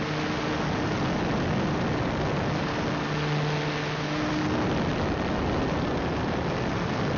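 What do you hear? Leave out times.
Wind rushing loudly over a small camera mounted on the underside of a foam RC model plane in flight. The model's motor and propeller hum comes and goes with the throttle several times.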